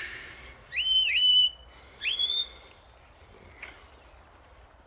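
A pet parrot calling: a harsh squawk fading at the start, then three loud whistles that each rise sharply and then hold steady, two close together about a second in and a third just after.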